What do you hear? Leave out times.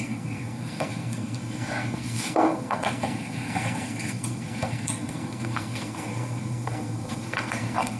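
A whiteboard duster rubbing across a whiteboard, with sharp clicks and knocks.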